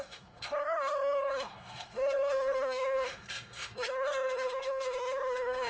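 A high human voice making long wordless "oooo" wails, four in a row of about a second each, the last held longest, as if mock-frightened. Short scratchy rubbing clicks fill the gaps between the wails.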